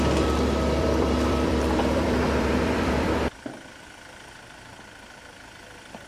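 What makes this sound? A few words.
truck engine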